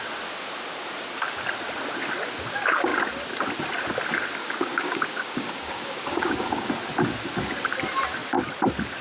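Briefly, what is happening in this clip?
Double-bladed paddle stroking a sea kayak through calm water: irregular splashes and drips from the blades.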